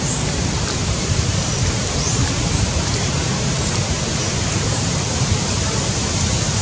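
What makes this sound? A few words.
wind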